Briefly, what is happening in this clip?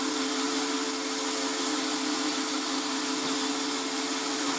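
Portable electric winch motor running steadily under load, a hum with a whine and hiss as it reels in wire rope to pull a car.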